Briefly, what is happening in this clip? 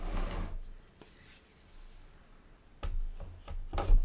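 Statue parts being handled and fitted together: soft rubbing and scraping with a few light knocks as a torso is set onto the statue's legs.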